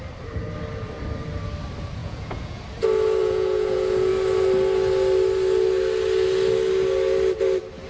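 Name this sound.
steam whistle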